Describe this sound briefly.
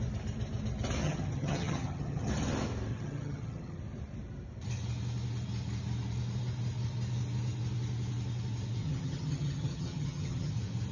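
Harley-Davidson V-twin engines of custom choppers running. The first is revved in three quick throttle blips.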